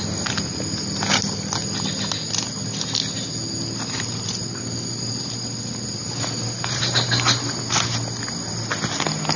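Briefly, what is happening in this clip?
Steady high-pitched chorus of insects. Scattered light clicks and rustles of dry leaves and grass being stepped on or handled run over it.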